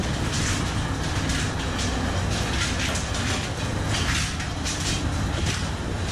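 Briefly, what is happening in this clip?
Steady loud rumble and rush on the deck of a shrimp trawler in rough seas: the vessel's engine drone mixed with wind and waves, with frequent rattling clatter on top.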